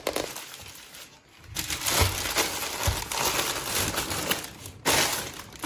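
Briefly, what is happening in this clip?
Thin plastic courier bag rustling and crinkling in irregular bursts as a pair of foam slippers is pulled out of it.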